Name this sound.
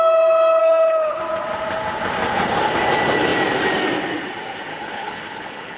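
diesel locomotive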